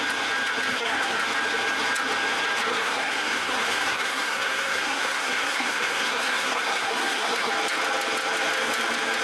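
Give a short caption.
Large commercial spiral dough mixer running steadily, its hook churning a big batch of bread dough in the stainless-steel bowl.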